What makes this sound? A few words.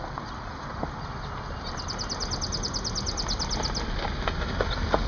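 horse hooves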